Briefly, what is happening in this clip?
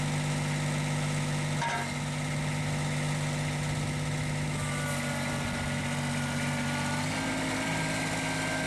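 Kubota B2630 compact tractor's three-cylinder diesel engine running steadily as the loader-backhoe tractor drives along.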